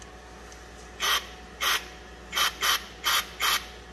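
Aerosol can of Berryman Chemtool carburetor cleaner sprayed in six short bursts into the plugged fuel outlet under the tank. The cleaner is meant to blast loose a blockage that stops fuel flowing, most likely rust.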